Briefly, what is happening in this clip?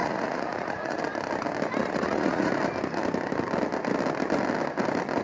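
Fireworks bursting and crackling without a break over a crowd's voices.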